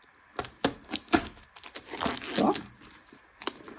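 Plastic shrink wrap around a cardboard box being torn open and pulled back by hand: a run of sharp crinkles and crackles starting under half a second in.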